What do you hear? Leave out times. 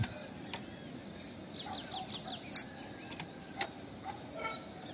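Female bananaquit calling.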